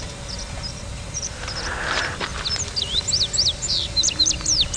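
Songbird chirping: a quick run of high, rising and falling whistled notes starting about a third of the way in, over a low steady outdoor rumble. Beneath them, a faint steady wail of a distant tornado siren.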